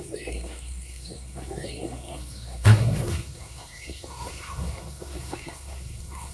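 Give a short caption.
Chickens clucking in short scattered calls.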